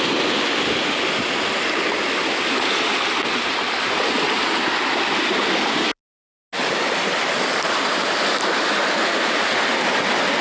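Gentle sea surf washing on the shore, a steady even hiss. About six and a half seconds in, the sound cuts out completely for about half a second.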